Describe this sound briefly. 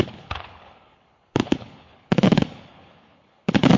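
Aerial firework shells bursting in a string of about ten sharp bangs, each trailing off in a rumbling echo.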